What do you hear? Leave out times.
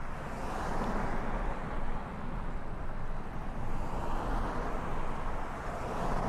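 Bicycle ride outdoors with a steady low rumble of wind on the microphone.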